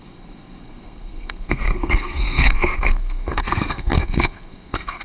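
Rumbling wind noise and handling noise on an action camera held on a pole, starting about one and a half seconds in, with a few sharp bumps, the loudest about halfway through.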